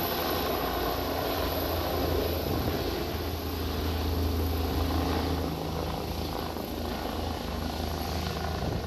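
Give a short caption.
Helicopter flying overhead: steady rotor and engine noise with a deep low throb.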